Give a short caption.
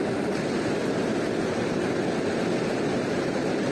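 River water rushing in a steady, unbroken wash.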